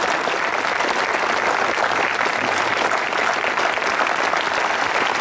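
Large outdoor audience applauding, dense steady clapping.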